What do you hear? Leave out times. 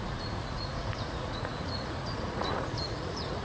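Birds calling in woodland.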